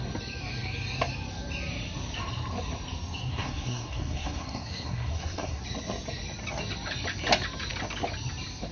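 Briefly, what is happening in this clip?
Small clicks and taps from a step-up converter board and its wires being handled, over faint birds chirping.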